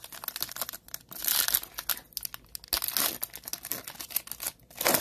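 Foil wrapper of a basketball trading-card pack being torn open and crinkled by hand: an irregular run of crackling rustles, with louder bursts about one and a half, three, and four and a half seconds in.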